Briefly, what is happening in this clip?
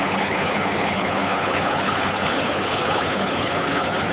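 Old tractor engine idling.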